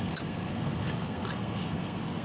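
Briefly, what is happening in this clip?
Steady low background hum with a few small clicks and taps as the painted board is turned and handled on the table.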